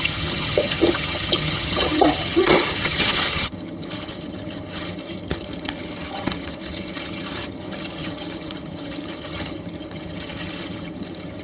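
Soda glugging out of an upturned plastic bottle into a plastic oven bag of vegetables, with short rising gurgles and a loud splash-like burst near the end of the pour. About three seconds in it stops abruptly, leaving a faint steady hum and a few light rustles of the bag.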